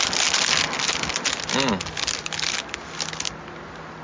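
Plastic bread wrapper crinkling close to the microphone as a soft sweet bread is bitten into and chewed, with a short hummed "mm" about two seconds in. The crinkling stops about three and a half seconds in.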